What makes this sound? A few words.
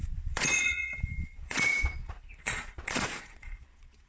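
gunshot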